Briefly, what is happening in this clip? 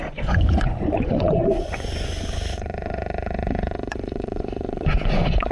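Scuba diver's regulator exhaust bubbles rumbling underwater in irregular bursts.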